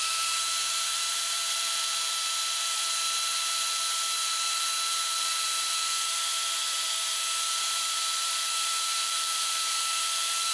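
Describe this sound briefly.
Arbortech Mini Pro power carver running with a steady high whine as its small cutter disc works into wood.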